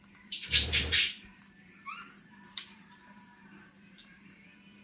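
Kakarikis foraging in a pan of soil and grass. A brief loud rustling burst with a low thump comes about a second in, then a short chirp around two seconds and scattered soft clicks of beaks pecking.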